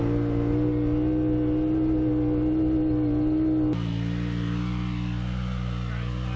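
Side-by-side UTV engine working hard under load at steady high revs while climbing a steep gravel hill, heard from inside the cab. About three and a half seconds in, the sound cuts abruptly to a quieter, more distant engine on the slope.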